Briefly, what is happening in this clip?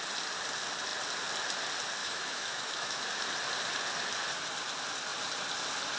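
Heavy rain falling in a steady downpour, a dense even hiss.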